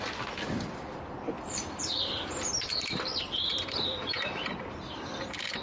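Ratchet wrench clicking in short runs as it tightens the nut on the alternator's B+ battery terminal, with a louder clatter near the end. Birds chirp in the background.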